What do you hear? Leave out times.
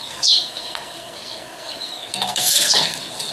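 Weaver ant eggs with tomato and herbs sizzling in a steel wok while a metal spatula stirs and scrapes, with many small clicks of the spatula on the pan.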